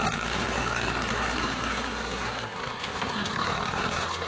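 Backhoe loader's diesel engine running under load as its bucket pushes the car over. The engine note breaks a little past halfway and comes back at a changed pitch.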